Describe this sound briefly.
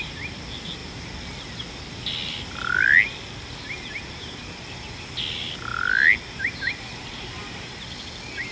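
An animal calling over and over.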